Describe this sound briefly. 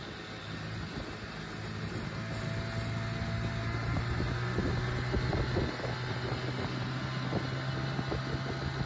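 Outboard motor pushing an aluminium jon boat along.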